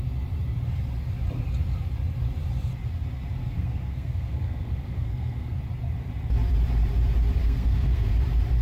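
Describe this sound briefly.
Steady low rumble, like a small machine's hum.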